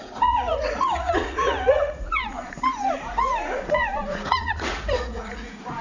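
A woman imitating a dog with a rapid run of high yips and whimpers, each rising then falling in pitch, about three a second, stopping about four and a half seconds in.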